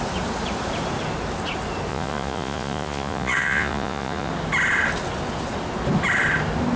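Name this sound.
blue jay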